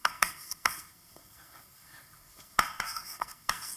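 Chalk writing on a blackboard: a few sharp taps and short scratchy strokes at the start, a quieter stretch, then another group of taps near the end.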